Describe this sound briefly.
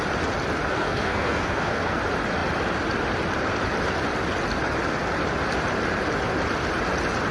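Fast-flowing canal water rushing past the bank close by, a loud, steady, unbroken rush.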